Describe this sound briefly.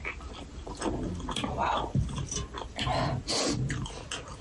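Close-miked eating and drinking: chewing and mouth sounds over mutton momos, with sips from a drink can and a glass and scattered small clicks at irregular moments.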